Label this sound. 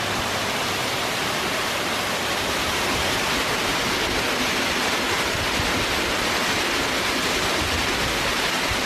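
waterfall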